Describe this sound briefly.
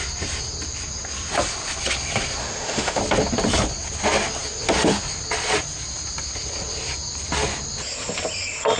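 Hollow bamboo poles knocking and clattering as they are handled and laid down, over a steady high drone of forest insects.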